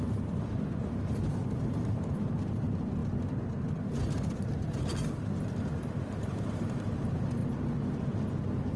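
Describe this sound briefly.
Steady rumble of a car driving on a paved road, heard from inside the cabin: engine and tyre noise with a few light knocks.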